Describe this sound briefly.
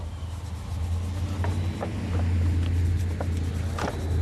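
Plastic electric-fan shroud and fan assembly knocking and clicking against the radiator and frame as it is worked into place, with small metal clinks of fasteners.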